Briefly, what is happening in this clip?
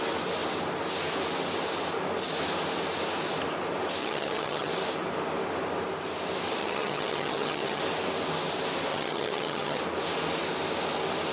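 Spray gun hissing as it lays a coat of finish onto a wooden clock case, with several short breaks between passes and a steady hum underneath.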